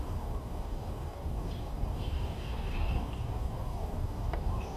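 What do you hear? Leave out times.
Steady low rumble of wind and water around a small boat on open water, with faint, short bird chirps now and then.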